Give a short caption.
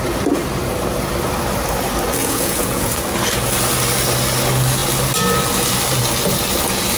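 Cooking greens in a cast-iron Dutch oven of hot, bubbling broth: a steady low sizzle as the greens are dropped in and stirred with a metal slotted spoon. A few light knocks against the pot.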